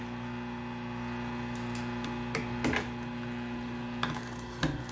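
Horizontal slow masticating juicer, a bladeless auger type, running with a steady hum while vegetables are pushed down its feed chute with the plunger. Several sharp cracks and knocks come about halfway through and again near the end as the vegetables are crushed.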